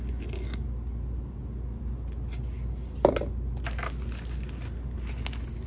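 Plastic yogurt cup and a thin peeled shell of cured epoxy being handled: light crinkling and clicking, with one sharp knock a little under three and a half seconds in as the cup is set down on the wooden bench. A steady low hum runs underneath.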